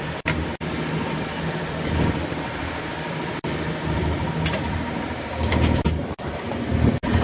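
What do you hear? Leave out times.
A fishing boat's engine running steadily as a low, even hum, broken by a few brief cuts in the audio.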